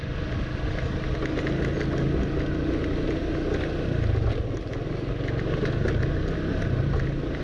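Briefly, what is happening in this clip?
Motorcycle engine running at a steady riding speed over a rough dirt and gravel lane, with a rumble of wind and road underneath.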